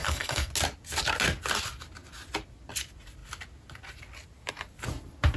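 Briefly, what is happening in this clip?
A tarot deck being shuffled by hand.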